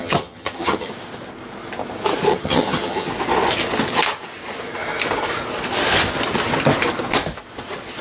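Cardboard packaging being handled: scraping and rustling, with a few sharp knocks. One knock comes about three and a half seconds in and two come close together about six and a half seconds in.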